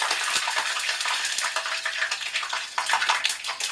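Adult cicadas deep-frying in hot oil: a sizzling hiss full of dense, irregular crackling and popping as the oil spatters. The cook suspects the oil is too hot or the insects were not dried well enough.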